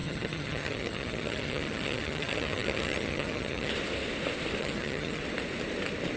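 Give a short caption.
Steady rain falling on a wet road: an even hiss with scattered drop ticks.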